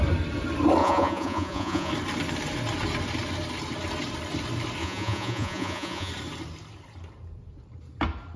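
Kohler toilet with a commercial flushometer valve flushing: a loud rush of water for about seven seconds that then tapers off. A single sharp knock follows near the end.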